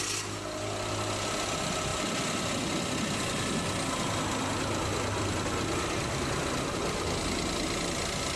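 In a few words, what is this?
car engine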